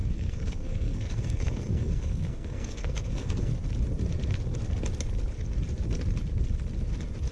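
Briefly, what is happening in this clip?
Steady wind rumble on the microphone over a continuous fine crackle of gravel, moving along a gravel trail.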